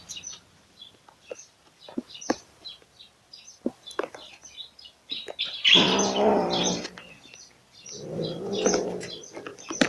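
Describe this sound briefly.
Cats caterwauling while mating.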